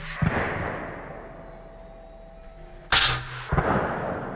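Two shots from a suppressed Bintac MCAR .457 big-bore rifle about three seconds apart. Each is followed about half a second later by a second sharp report, the bullet striking the target downrange, and then a long fading echo.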